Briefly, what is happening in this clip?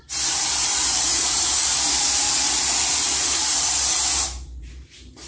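Aerosol spray can hissing in three bursts.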